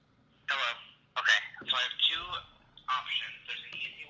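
Speech over a phone's speakerphone: a voice on the call talking in short phrases, thin-sounding and cut off at the top like a phone line.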